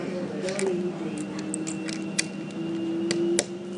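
Lego pieces being handled, with several sharp plastic clicks, under a long held hum in a child's voice that starts about a second in and rises slightly.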